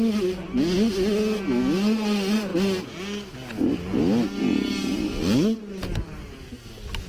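Dirt bike engine revving hard in repeated bursts, pitch rising and falling with the throttle while climbing a steep slope. About six seconds in it gives one sharp rev and then drops to a lower, weaker running as the bike tips over, with a few knocks.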